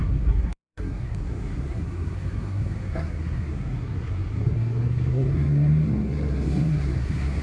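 Car engines: a loud low engine rumble that cuts off about half a second in. Then an engine revs up in pitch and eases back down, and a loud low rumble builds as a car passes close near the end.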